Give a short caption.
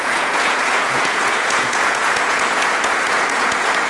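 Audience applauding: many people clapping at once in a dense, even patter.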